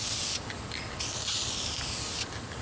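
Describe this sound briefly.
Aerosol spray can of clear satin lacquer hissing as it sprays, in repeated bursts with short pauses.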